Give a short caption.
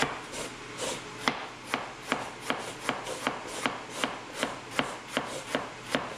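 Kitchen prep at the counter: a knife slicing a red onion on a plastic cutting board and a hand grater shredding a vegetable.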